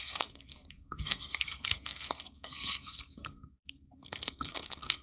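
Foil Pokémon booster-pack wrappers crinkling as they are handled, in several spells of about a second each.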